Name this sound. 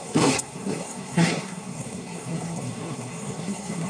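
masking tape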